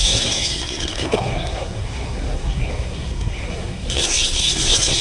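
Fly reel's click ratchet buzzing in two short spells, at the start and about three and a half seconds in, as line is wound in on a hooked brown trout, over a low steady rumble.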